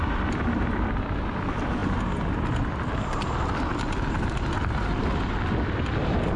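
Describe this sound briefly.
Steady rush of wind over the microphone and tyre noise from a Dualtron Victor electric scooter riding at speed, with car traffic alongside.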